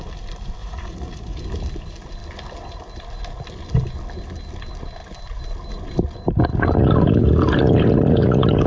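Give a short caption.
Water noise around a free diver's camera: a fainter steady underwater hiss.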